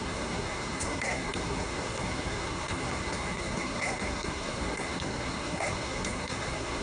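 Scattered light clicks and taps of small items being handled, irregularly spaced, the loudest about a second in, over faint steady hiss.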